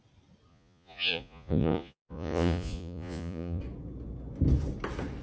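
A cat jumping up and hanging from a lever door handle, rattling the handle and knocking against the door, with a hard knock about four and a half seconds in. Before this, after near silence, there are a few loud sudden knocks about one and a half seconds in.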